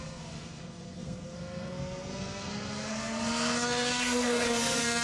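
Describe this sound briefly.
Triumph three-cylinder sport motorcycles, a Speed Triple 1050 with a CRM aftermarket exhaust and a Daytona 675 R, running at speed on a race track, their engines rising and falling in pitch through the gears.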